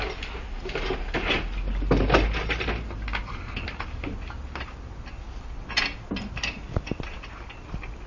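A dog splashing water about in a bucket with its head and paws, with knocks and clatter against the bucket. The splashing is busiest in the first three seconds or so, then thins out to a few sharp knocks.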